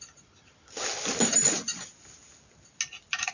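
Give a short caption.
Metal screws and aluminium parts of a crossbow stock being handled and fitted by hand: a scatter of small clinks and clicks.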